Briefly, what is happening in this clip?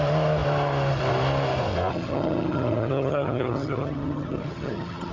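A 4x4's engine revving hard and unevenly, its pitch rising and falling as the car works its way along the off-road course.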